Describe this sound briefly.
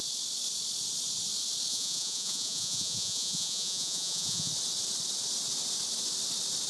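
Steady, high-pitched insect chorus.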